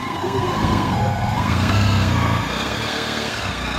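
Bajaj Platina 125 motorcycle's single-cylinder engine running hard and revving up and down while it strains to pull a tractor on a tow rope.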